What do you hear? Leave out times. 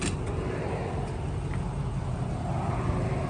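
A 5.7-litre Hemi V8 pickup engine idling steadily, a low rumble.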